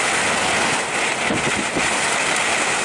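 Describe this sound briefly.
Strong gusty wind rushing and buffeting the microphone, a loud steady roar that swells and eases gust by gust.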